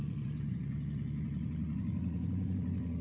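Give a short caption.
Dodge Ram 1500 pickup engine idling loudly and steadily, its exhaust unmuffled because the catalytic converters have been cut out.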